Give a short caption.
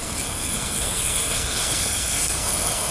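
Pencil scratching on drawing paper. First a steady drawn line.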